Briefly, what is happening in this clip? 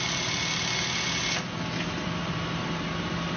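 Montex automatic sewing unit running: its industrial sewing heads, belt conveyors and electro-pneumatic handling make a steady machine hum.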